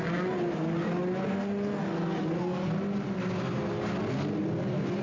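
BriSCA F2 stock car engines running hard as a pack races round the oval, a steady loud drone with several engine notes rising and falling against each other.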